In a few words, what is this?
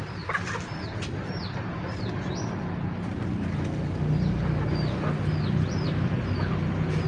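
bird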